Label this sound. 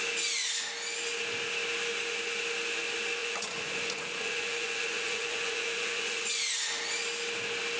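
cut-off saw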